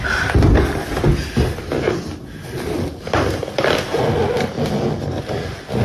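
Handling sounds of a rubber balloon: soft thumps as it is bumped along the carpet, and rubbing as it is squeezed and fiddled with in the hands, with a firmer thump about half a second in.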